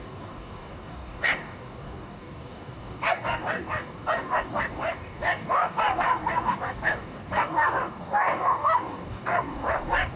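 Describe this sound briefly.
Small dogs yapping in quick runs of short, sharp barks as they worry a downed hog.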